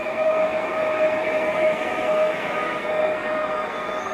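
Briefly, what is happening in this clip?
Electric multiple unit approaching along a station platform. Its running noise grows steadily louder.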